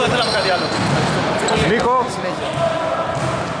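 People talking in a reverberant indoor gym, with basketballs bouncing on the hardwood court.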